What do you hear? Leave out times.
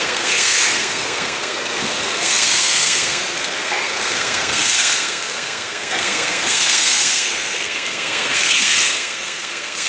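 Cup-sealing packaging line running, its conveyors and machinery giving a steady mechanical noise.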